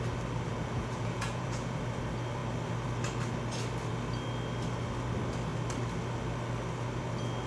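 Steady low hum of a running air-conditioning unit, with a few faint ticks scattered through.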